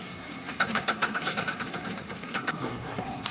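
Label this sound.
machinery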